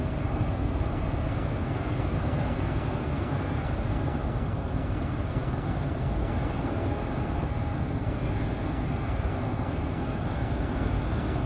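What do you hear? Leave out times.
John Deere X9 1000 combine harvesting, its engine and threshing machinery running in a steady, loud drone.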